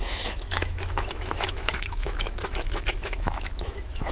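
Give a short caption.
Close-miked mouth sounds of a person chewing and biting food, a dense run of irregular wet clicks, with a wooden spoon now and then scraping the bowl. A low steady hum lies under it.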